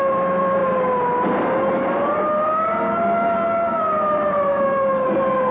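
Police car siren wailing, its pitch rising slowly from about a second in and falling back after the middle, over the steady noise of a car driving at speed.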